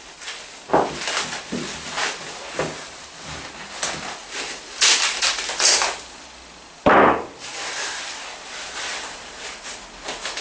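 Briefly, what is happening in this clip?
Cling film being pulled off its roll and wrapped around a plastic seed tray, heard as a series of short crackling pulls at irregular intervals.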